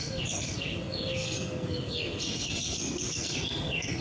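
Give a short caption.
Sooty-headed bulbuls (kutilang) calling: a dense, continuous chatter of rapid high chirps, with a few short lower whistled notes scattered through.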